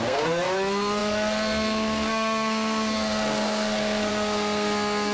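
Ported big-bore Stihl 026 (MS260) two-stroke chainsaw engine running up from low revs to wide-open throttle within about the first second, then holding a steady high pitch under dynamometer load.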